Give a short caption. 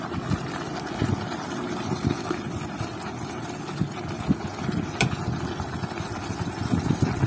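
Beef aom with spring onions stirred in an electric pot with a plastic spatula.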